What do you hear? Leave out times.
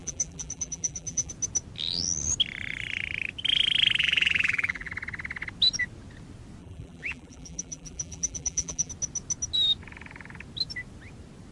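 Domestic canary singing.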